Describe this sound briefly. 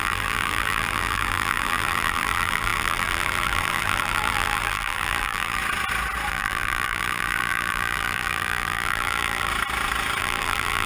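Sodikart RT8 rental kart's four-stroke engine heard onboard at racing speed, its pitch rising along the straights and falling as the driver lifts off for corners.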